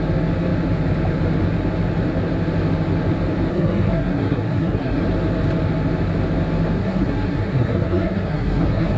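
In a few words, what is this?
boat engine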